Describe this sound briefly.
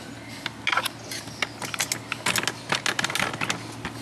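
Handling noise as a camera is repositioned.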